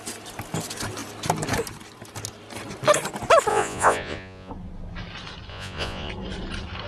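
Small clicks and rustles of gloved hands handling a plastic electrical connector and wiring harness, with a few short squeaks about halfway through.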